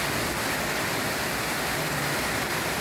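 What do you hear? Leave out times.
Steady rain falling outside a window: a dense, even hiss that swells a little now and then.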